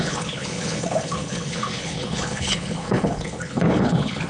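Tap water running over a whetstone into a sink, rinsing the Nagura stone's grit off the stone, with a few sharp knocks about three and four seconds in.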